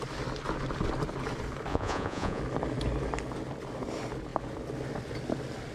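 Mountain bike rolling over a leaf-covered dirt trail: steady tyre and riding noise, with scattered sharp clicks and rattles from the bike.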